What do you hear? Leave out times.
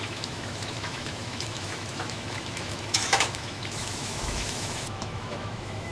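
Hot oil sizzling steadily in a deep fryer as vegetable kakiage tempura fries in metal rings, over a steady low hum.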